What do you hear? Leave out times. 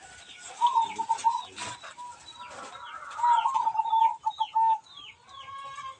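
Zebra doves (perkutut) cooing in a breeding aviary: repeated runs of quick, short notes, over high, rapid chirps from other birds. A few sharp clicks of the wire nest basket being handled are mixed in.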